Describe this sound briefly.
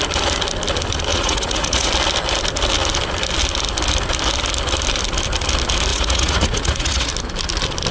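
Riding noise of a Segway Ninebot ES4 electric kick scooter moving along a city street: a steady low rumble and road hiss, with frequent small clicks and rattles.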